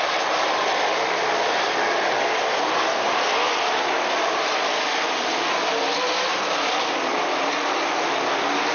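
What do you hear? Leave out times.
A field of 360 winged sprint cars racing on a dirt oval: several 360-cubic-inch V8 engines revving at once, their overlapping pitches wavering up and down as the cars lift for the turns and get back on the gas.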